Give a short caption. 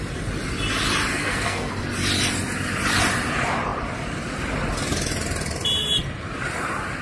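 Highway traffic going by: cars and heavy trucks passing one after another in a steady wash of road noise.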